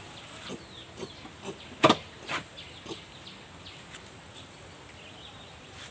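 Chickens calling faintly in a pen, with a few sharp knocks, the loudest a little over one and a half seconds in.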